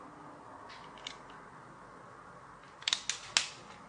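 Plastic CD jewel case being handled: quiet at first, then a few sharp plastic clicks about three seconds in.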